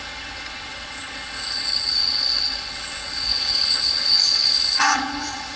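ČD class 854 diesel railcar approaching, its running noise swelling as it nears, with a thin high steady tone. About four and a half seconds in it gives one short, loud blast of its horn.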